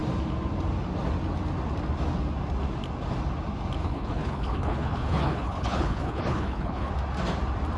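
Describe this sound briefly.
Diesel railcar: a steady low engine hum.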